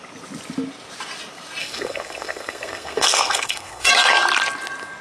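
A metal ladle stirring and knocking in an aluminium pot of boiled potatoes and pointed gourd in thin liquid. A sharp knock comes a little past halfway, then a clink that rings for about a second. Before that there are only faint light clicks.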